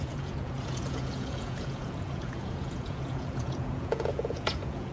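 Engine coolant poured in a steady trickle from a plastic jug through a funnel into a radiator fill neck, topping up the cooling system before a pressure test. A couple of short clicks come about four seconds in.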